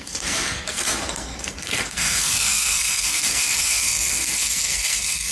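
Square crystal diamond-painting drills poured from a small plastic zip bag into a plastic drill tray: a few light clicks, then a soft, steady hissing rattle of many small drills from about one and a half seconds in.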